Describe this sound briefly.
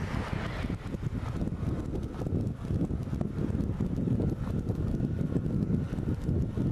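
Wind buffeting the camera microphone on a moving motorcycle, with the Bajaj Platino 100's small single-cylinder four-stroke engine running steadily underneath as it rolls downhill.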